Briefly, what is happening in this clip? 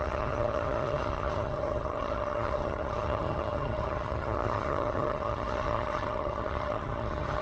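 Regional jet turbofan engines running: a steady whine over a low rumble and rushing noise.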